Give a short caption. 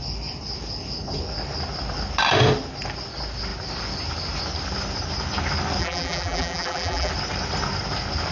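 Cookware knocking on a gas stove.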